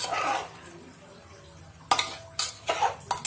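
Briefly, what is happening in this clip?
Metal spatula stirring vegetable pieces in a metal pressure cooker pot, scraping and clanking against its sides and bottom in irregular bursts.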